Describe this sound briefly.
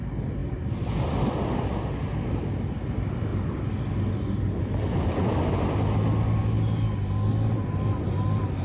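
Sea waves breaking and washing ashore.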